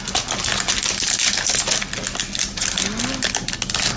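Foil wrapper of a Panini Illusions trading-card pack crinkling in quick, irregular crackles as it is handled and torn open by hand.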